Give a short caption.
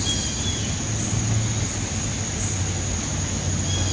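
Steady rain falling on a wet flagstone patio, an even hiss, under an unbroken high-pitched drone.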